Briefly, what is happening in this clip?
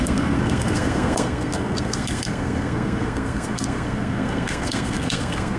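Scattered light clicks and taps of small plastic and metal parts of a disassembled Logitech G Pro Wireless mouse being handled with tweezers, over a steady low hum.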